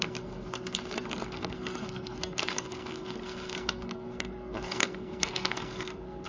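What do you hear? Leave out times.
Instant oats pouring and being spooned into a glass mug: a dense rattling patter of flakes against glass, with the plastic oat bag crinkling.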